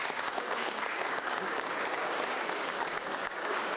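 A crowd clapping hands in steady, sustained applause.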